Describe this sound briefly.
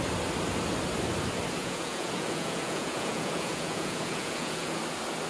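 Steady rushing noise with no distinct events.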